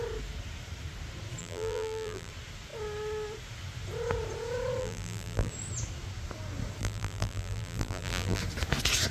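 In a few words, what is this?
cat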